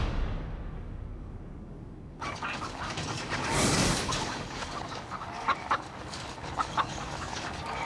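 Chickens clucking in bamboo cages in the back of a moving truck, over steady road noise that cuts in about two and a half seconds in. There are two whooshes, one right at the start and a louder one about four seconds in, and a few short sharp clicks later on.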